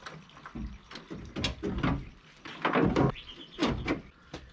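Steel front panel (radiator support) of a VW Golf Mk2 clunking and scraping against the car's front end as it is set in place by hand. Several uneven knocks and rattles, the loudest about three seconds in.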